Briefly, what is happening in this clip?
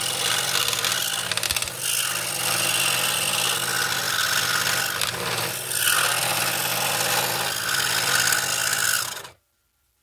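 Scroll saw running with a number 5 blade cutting through 3/8-inch walnut: a steady low motor hum under a rasping cutting sound that rises and falls as the wood is fed into the blade.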